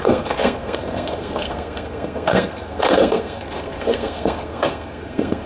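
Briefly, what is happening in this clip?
Stanley knife blade slitting packing tape on a cardboard box: a run of short scraping cuts and clicks.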